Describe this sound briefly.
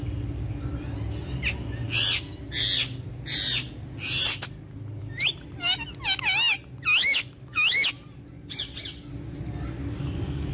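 Rose-ringed (Indian ringneck) parakeet calling.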